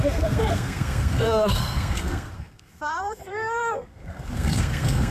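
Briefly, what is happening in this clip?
Scattered distant shouts and calls from players and spectators at a youth soccer match, over a steady low rumble.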